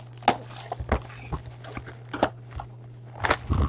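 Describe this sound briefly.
Cardboard hobby box and foil-wrapped trading-card packs being handled: a busy run of crinkles, taps and light knocks as packs are pulled out and stacked.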